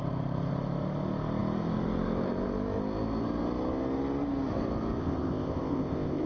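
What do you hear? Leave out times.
A KTM RC200's single-cylinder four-stroke engine, on its stock exhaust, running at road speed over wind and road noise.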